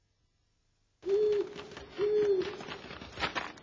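An owl hooting twice, two short even hoots about a second apart, followed by a few faint knocks.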